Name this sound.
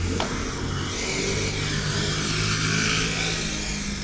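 car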